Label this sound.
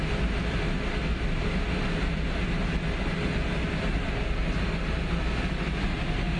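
boiler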